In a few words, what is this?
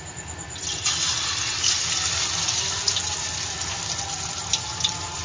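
frying oil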